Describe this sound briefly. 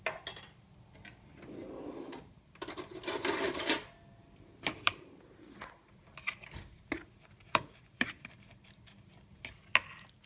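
A metal fork mixing soft cottage-cheese dough in a plastic bowl, with irregular clicks, taps and scrapes against the bowl.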